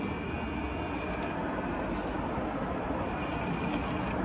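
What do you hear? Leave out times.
Twin-turboprop airliner flying overhead: a steady engine and propeller drone.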